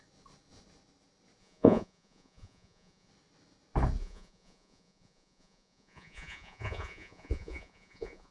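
Liquid ceramic glaze being poured through a metal funnel into a plastic bottle, with two sharp knocks from the containers being handled. Near the end there is a couple of seconds of pouring and sloshing.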